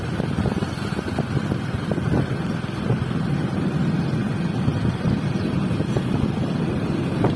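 Wind buffeting the microphone of a moving vehicle: a steady low rumble with constant gusty crackle, growing a little louder near the end.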